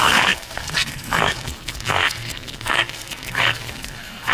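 An animal making short, breathy puffs of air, about six of them at uneven intervals of roughly a second, the last one near the end the loudest.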